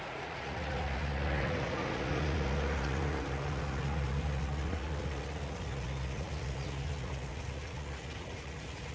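Low motor hum with a few steady pitched tones, like a passing engine, swelling about one and a half seconds in and then slowly fading.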